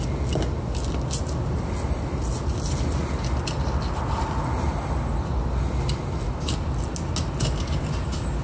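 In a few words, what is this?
knife cutting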